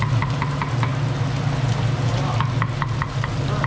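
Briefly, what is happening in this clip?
A cleaver chopping and tapping on a round wooden cutting board, with several quick runs of rapid strokes. Under it are a steady low hum and the sizzle of a flat griddle.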